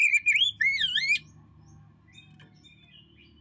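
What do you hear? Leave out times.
Oriental magpie-robin (kacer) singing.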